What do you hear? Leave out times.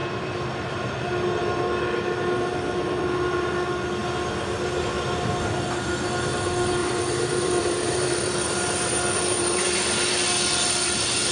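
Loaded coal hopper cars rolling past on a curve, their steel wheels squealing against the rail in several steady held tones over a constant rumble.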